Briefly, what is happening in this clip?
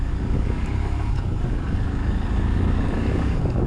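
Royal Enfield Himalayan's single-cylinder engine running steadily while riding, under heavy wind noise on a microphone that has lost its fluffy windshield.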